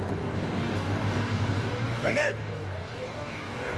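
Street traffic noise with a motor vehicle engine running close by, a steady low hum that is strongest around the middle. A short burst of a man's voice comes in about halfway through.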